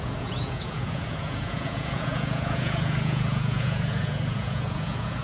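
A motor vehicle's engine running steadily, its low hum growing a little louder about halfway through. A few short high chirps sound in the first two seconds.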